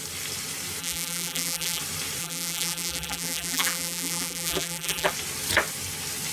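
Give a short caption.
Steady sizzling of food frying in a pan, with a knife now and then knocking sharply on a cutting board as vegetables are chopped.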